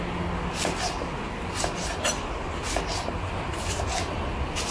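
Kitchen knife cutting tomato wedges on a wooden chopping board: a handful of light knocks as the blade meets the board, roughly one a second.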